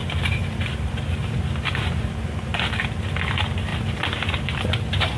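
Clear plastic kit bags crinkling and rustling in short, scattered crackles as hands handle them, over a steady low hum.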